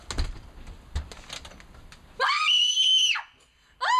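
A girl screaming in fright: two high-pitched screams, the first held about a second, the second starting near the end. A couple of dull thumps come before them.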